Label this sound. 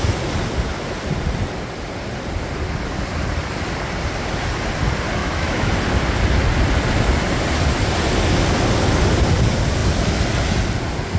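ocean waves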